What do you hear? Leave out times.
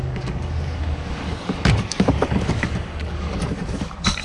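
Scattered plastic clicks and rattles as the wiring connectors are unclipped from the back of an Acura TSX taillight and handled inside the trunk.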